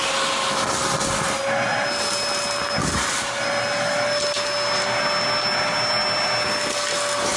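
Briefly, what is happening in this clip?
Vacuum cleaner running with a steady whine as its head is pushed over a shag rug, sucking up dirt, lint clumps and small bits of debris. Sharp crackles and ticks come several times as hard grit rattles up the wand.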